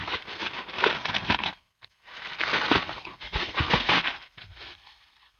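Plastic courier satchel being cut open with scissors and handled, crinkling and rustling in two bursts as a bubble-wrapped package is pulled out. A short snip about five and a half seconds in as the scissors cut into the bubble wrap.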